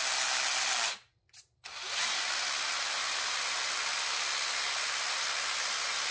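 The 550 brushed motor and geared drivetrain of an RGT EX86190 LC76 1/10 RC crawler spin the wheels freely with the truck upside down, making a steady high whirr. The whirr cuts out briefly about one and a half seconds in as the throttle is let off, then runs again.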